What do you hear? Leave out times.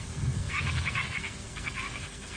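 Birds calling.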